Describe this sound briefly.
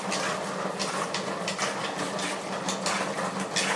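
Dog mill running under a trotting French bulldog: a steady hum with a continual irregular clatter of clicks from the dog's paws and the moving tread.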